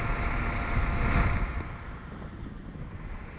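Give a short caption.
A vehicle engine idling, with a steady hum, under wind buffeting the microphone.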